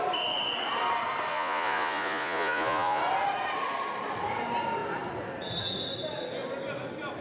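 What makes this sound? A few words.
scoreboard buzzer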